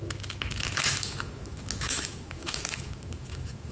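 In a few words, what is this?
plastic bag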